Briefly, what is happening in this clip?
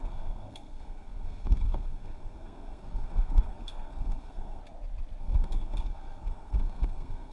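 Mountain bike rolling fast down a dirt singletrack: wind rumbling on the microphone, a steady hiss of tyres on dirt, and frequent sharp knocks and rattles as the bike hits bumps in the trail.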